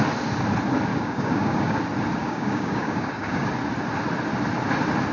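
Metal spatula stirring and scraping thick masala cooking in ghee in a stainless steel kadai, over a steady low hiss, with one sharp clink right at the start.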